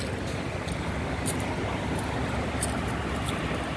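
Steady low rumble of diesel semi-trucks at a truck stop, with a few faint light ticks over it.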